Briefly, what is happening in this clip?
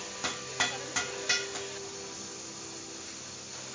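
Hammer striking metal.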